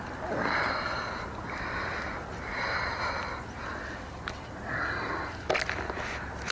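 Heavy breathing close to a body-worn camera's microphone, in puffs about once a second, with a few sharp clicks of handling near the end.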